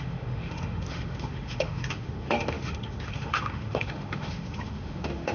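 Vegetables being washed by hand in a stainless steel bowl of water: splashing and dripping, with irregular sharp knocks and splashes now and then, the loudest about two and a half seconds in.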